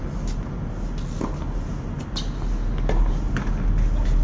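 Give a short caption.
Tennis ball struck by racket strings and bouncing on a hard court during a rally.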